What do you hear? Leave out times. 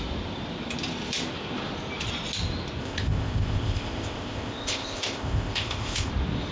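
Manfrotto Befree travel tripod being set up by hand.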